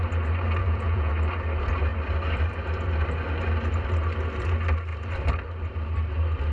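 Cabin noise of a Talbot Sunbeam rally car under way on a wet stage: its Vauxhall 2.0 four-cylinder engine gives a heavy steady drone while water spray and grit crackle against the body. Several sharp knocks come through, as the sequential gearbox shifts down from third to second.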